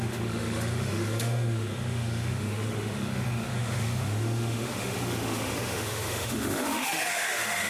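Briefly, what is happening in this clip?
Lamborghini Diablo's V12 idling steadily.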